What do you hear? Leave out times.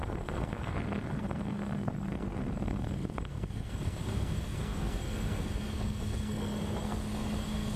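Propellers and motors of a small radio-controlled aircraft whirring steadily right next to the onboard camera, the hum shifting slightly in pitch as the throttle changes.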